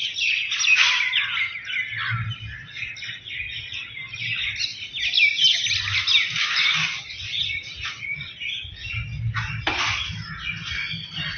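A busy chorus of birds chirping, many short tweets overlapping one another.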